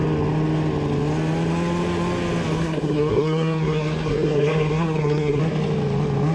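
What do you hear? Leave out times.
Polaris Pro RMK 850 snowmobile's two-stroke twin engine running steadily at part throttle, around 4,000 to 4,700 rpm.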